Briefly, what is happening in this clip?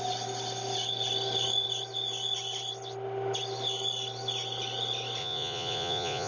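Chinese 3-in-1 lathe-mill-drill running with a steady motor hum and gear whine while its lathe cuts down a Delrin bushing blank. The cutting tool makes a continuous rubbing hiss as it peels off long curling plastic chips.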